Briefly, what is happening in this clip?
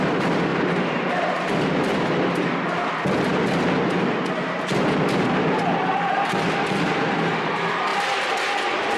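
Handball bouncing and slapping on a wooden sports-hall floor as players dribble and pass, over the steady noise and shouting of the crowd in the hall.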